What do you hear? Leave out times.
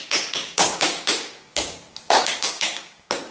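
Tap shoes striking a hard floor in a tap-dance sequence: a fast, uneven run of sharp metal taps.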